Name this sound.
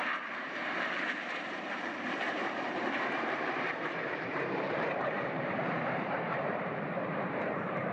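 jet aircraft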